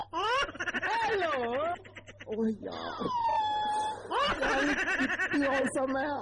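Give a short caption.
A voice making loud, wordless, drawn-out wailing cries, several in a row, each sweeping and wobbling up and down in pitch.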